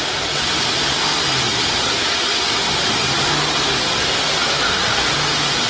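CIMTECH ATC CNC router running with no workpiece, its gantry traversing the empty bed: a steady whirring hiss with a low motor hum that comes and goes in short stretches.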